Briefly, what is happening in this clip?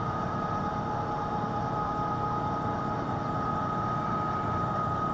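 Bridgeport milling machine's spindle driving a hole cutter down through 2-inch schedule 40 steel pipe on power feed: a steady cutting sound with a high, even whine, past the rough start where the cutter enters the pipe's curved wall.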